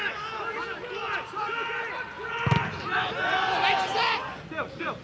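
Footballers' voices shouting and calling to one another across the pitch, many short overlapping calls with no crowd noise behind them, and a single sharp thump about two and a half seconds in.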